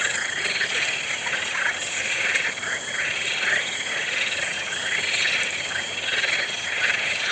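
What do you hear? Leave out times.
A chorus of frogs croaking from the reeds.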